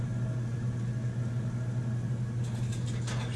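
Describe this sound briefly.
Steady low electrical hum, like a motor or appliance running, at one unchanging pitch.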